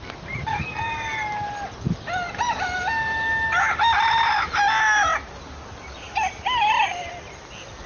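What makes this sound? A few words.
rooster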